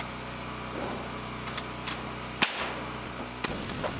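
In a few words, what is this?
engine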